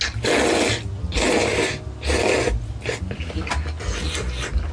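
Ramen noodles slurped in three long, loud pulls, then chewing with faint small clicks.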